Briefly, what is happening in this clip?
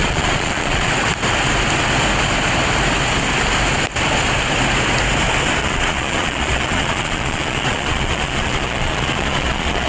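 Steady heavy rain with rushing runoff water, a loud even hiss.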